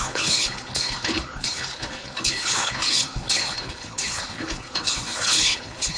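Steel spatula scraping and stirring a thick potato and pointed gourd curry in a metal kadai, in repeated short strokes about one to two a second.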